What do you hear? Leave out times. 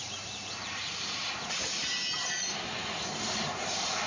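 Fiber laser cutting machine cutting sheet metal: a steady hiss of assist gas blowing from the cutting nozzle, swelling and easing as the head moves from cut to cut, with a few sharp clicks.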